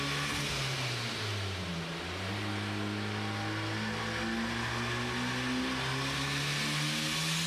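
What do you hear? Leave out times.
Turbocharged Honda K20A3 inline-four running on a chassis dyno.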